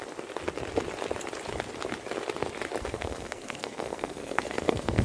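Rain falling, a steady patter with many scattered drop ticks. A low rumble rises near the end.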